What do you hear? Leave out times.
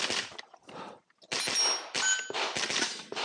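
.22LR rifle firing a rapid string of shots.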